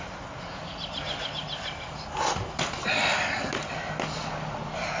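Boxing gloves landing punches: a few sharp smacks bunched together in the middle, over a steady low background hum.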